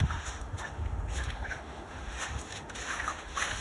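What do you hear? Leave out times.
A garden rake dragged through shallow, muddy creek water and debris: repeated irregular strokes of sloshing, splashing and scraping as leaves and sticks are pulled out of the water.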